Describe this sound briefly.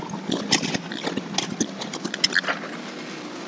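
Motorcycle engines running steadily and faintly inside a steel-mesh globe of death.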